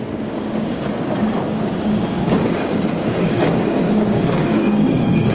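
Twin outboard engines of a Brabus Shadow 900 running at speed: a steady engine drone with the hull rushing through the water, growing louder as the boat comes close.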